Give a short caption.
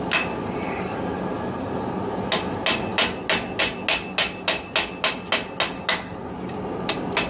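Hand hammer striking red-hot 80CrV2 knife steel on a 66 lb cast-steel anvil, drawing out the blade.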